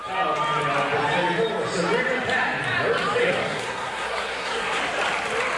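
Basketball crowd in a gymnasium: many spectators shouting and cheering at once in a steady, mixed din of voices.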